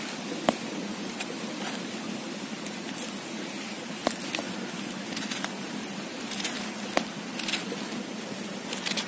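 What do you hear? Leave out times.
Small knife slicing a red onion held in the hand, with irregular light clicks and rustles of a plastic bag, over a steady hiss.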